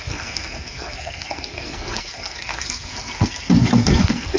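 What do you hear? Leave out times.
Spring water trickling and splashing from a small wooden spout over stones into a shallow pool.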